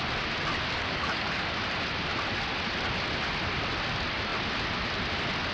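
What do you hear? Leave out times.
Hailstorm: hail and heavy rain pelting down on lawns, street and roofs, a loud, dense and steady rush of noise that starts abruptly.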